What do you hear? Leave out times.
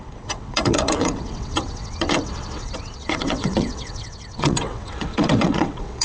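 Metal clinks and knocks of small hardware (pins, bolts and washers) being handled and fitted into a steel tailgate-ladder bracket.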